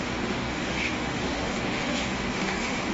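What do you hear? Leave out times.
Water poured in a thin stream from a jug into a metal wok of fish and vinegar: a quiet, steady trickling splash with a few small clicks.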